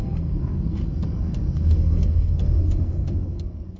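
Low, steady road and engine rumble heard inside a moving car, swelling a little past the middle and fading out near the end. Faint regular ticks, about three a second, run through the second half.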